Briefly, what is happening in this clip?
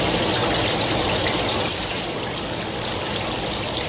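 Water splashing and spraying steadily as a nitinol heat-engine wheel spins, its nitinol wire loops dipping through the water bath in a copper pan.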